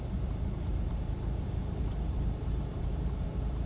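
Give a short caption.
Semi-truck running down the road.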